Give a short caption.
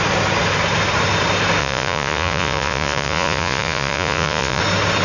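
Hot air rework gun blowing steadily onto a phone motherboard: a constant airy hiss over a low hum, with a few faint ticks. The hot air is melting the solder under an IC so it can be lifted off.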